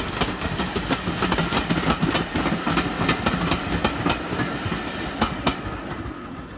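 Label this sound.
steam train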